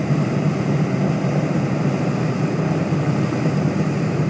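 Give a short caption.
Boeing B-17G bomber taxiing with its four Wright R-1820 Cyclone radial engines running.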